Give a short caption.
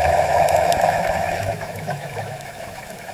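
Underwater sound through a camera housing.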